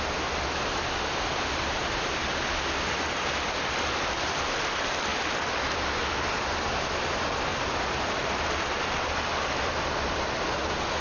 頭城鎮港口里, Yilan County - Sound of the waves
Hot weather, In the beach, Sound of the waves, There are boats on the distant sea
Zoom H6 MS+ Rode NT4
Toucheng Township, Yilan County, Taiwan